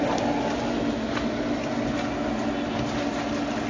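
A steady mechanical hum from a motor, a constant low drone, with a few faint splashes of water from dogs swimming in a pool.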